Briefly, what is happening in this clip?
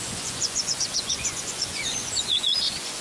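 Several birds chirping and trilling in the bush.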